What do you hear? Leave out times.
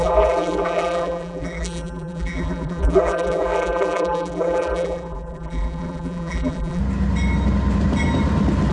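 CSX diesel freight locomotive's multi-chime air horn sounding six blasts of different lengths.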